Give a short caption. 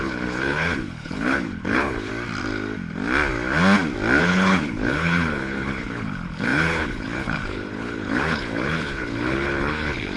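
Dirt bike engine heard from on board, revving up and down again and again as the throttle opens and closes through the turns.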